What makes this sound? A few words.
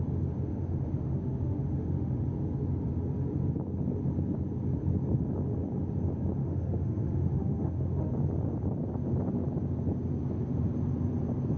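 boat engine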